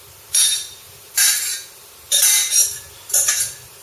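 Metal spoon scraping and clinking against a stainless steel saucepan while stewed apple is spooned out, in about five separate strokes spaced under a second apart.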